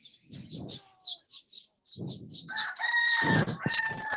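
A rooster crowing once, a long call starting about three seconds in and dropping in pitch at the end, over a run of rapid high chirps, heard through a student's open microphone on a video call.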